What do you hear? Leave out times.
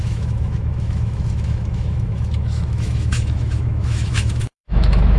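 Scania R truck engine idling with a steady low rumble, with a few faint ticks.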